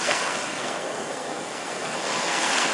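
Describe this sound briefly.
Small waves washing onto a sandy beach, a steady hiss of surf that swells.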